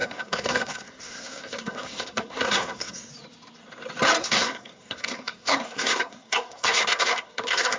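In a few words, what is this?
angle grinder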